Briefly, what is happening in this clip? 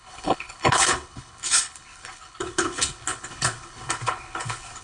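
Scattered knocks and clatter of vegetables being tipped into the stainless-steel bowl of a Monsieur Cuisine Plus food processor and of the bowl being handled.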